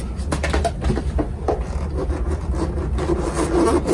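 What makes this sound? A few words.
PVC pipe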